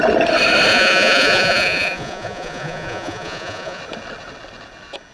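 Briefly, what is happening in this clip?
Scuba diver's exhaled bubbles gurgling.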